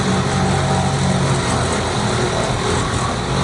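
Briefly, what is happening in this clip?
Camon wood chipper's engine running steadily.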